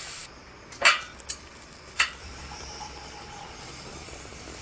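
Metal tongs clicking against the steel mesh of a small charcoal grill as slices of beef are laid on it, a few sharp clicks in the first couple of seconds. Near the end, a faint rustle of salt poured from a bottle into a small steel cup.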